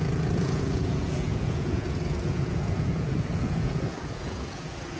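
Steady low rumble and hiss of a moving PeopleMover ride train running along its elevated track, easing a little near the end.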